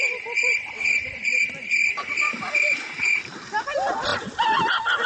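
A cricket chirping in steady, evenly spaced high-pitched pulses, about three a second, which stop about three and a half seconds in; irregular chirping calls and voices follow near the end.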